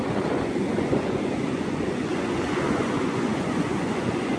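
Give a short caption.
Ocean surf breaking and washing up a sandy beach: a steady, unbroken rush of water noise, mixed with wind.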